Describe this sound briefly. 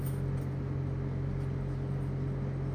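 Class 175 diesel multiple unit heard from inside the passenger saloon: the underfloor diesel engine's steady low hum over a constant rumble.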